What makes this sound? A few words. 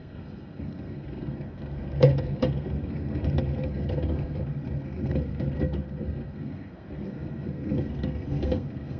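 hamster wheel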